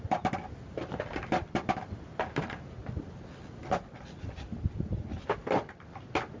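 Skateboard being popped on the spot on asphalt: the tail snapping down and the wheels knocking back onto the ground in a string of sharp wooden clacks, about four of them loud.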